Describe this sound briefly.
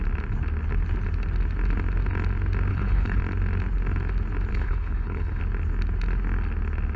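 Off-road vehicle driving along a rough dirt trail: steady engine running under the rumble of the ride over rocks and sand.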